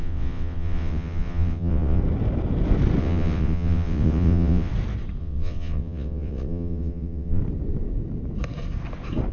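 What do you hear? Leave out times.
Airflow buffeting a camera microphone during a paraglider flight.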